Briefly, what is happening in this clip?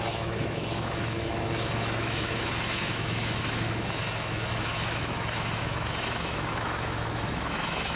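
Westland Lynx AH7 helicopter's main rotor and twin Rolls-Royce Gem turboshaft engines, loud and steady as it manoeuvres low and hovers, with a steady low hum under the rotor noise.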